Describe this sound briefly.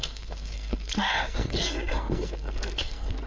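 Close-miked eating sounds of a person tearing and gnawing braised pork ribs: wet chewing, lip smacks and many short sharp clicks as meat is pulled off the bone.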